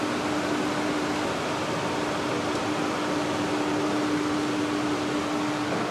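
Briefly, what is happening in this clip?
Commercial gas wok burner running under a wok of boiling soup.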